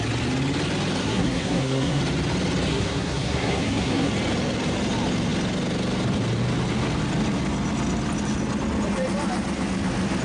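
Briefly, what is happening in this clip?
Engines heard from inside a push truck as it push-starts a sprint car.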